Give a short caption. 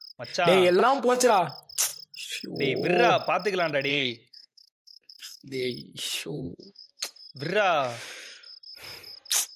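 A man crying in anguish: several drawn-out wails with sobbing breaths between them, over a cricket chirping in a steady fast pulse.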